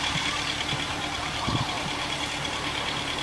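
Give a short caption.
A steady mechanical hum like an idling engine.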